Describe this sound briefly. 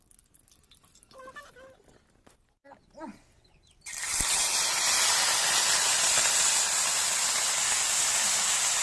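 Small fish dropped into hot oil in a wide black pan.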